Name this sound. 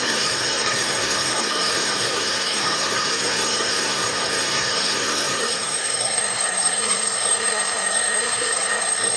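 lathe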